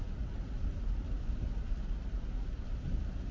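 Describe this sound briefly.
Steady low rumble of a car driving on a rain-wet road, heard from inside the cabin: tyre and road noise with the car's running.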